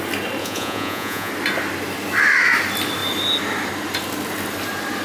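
Fingers mixing rice and fried fish roe on a steel plate, with a few faint clicks. About two seconds in, a single short, loud call, followed briefly by a thin high tone.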